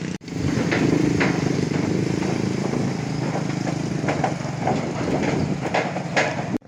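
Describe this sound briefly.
Motorcycle engine running as it crosses a steel truss bridge.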